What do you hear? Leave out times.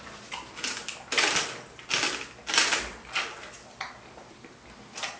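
Close-up eating sounds: metal chopsticks clicking against a plastic container and bowls.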